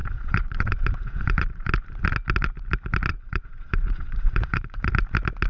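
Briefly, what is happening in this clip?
Mountain bike clattering and rattling over a loose, rocky gravel trail: a dense, irregular run of knocks and jolts, with wind rumbling on the microphone.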